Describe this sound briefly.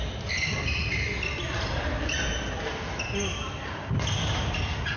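Indoor badminton doubles play: sharp racket hits on the shuttlecock at irregular intervals and short squeaks of shoes on the wooden court floor, over a background of voices in a large, echoing hall.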